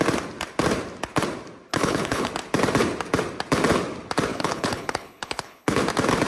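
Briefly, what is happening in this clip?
A long string of firecrackers laid on the ground going off in a dense, rapid barrage of bangs, with a few brief lulls.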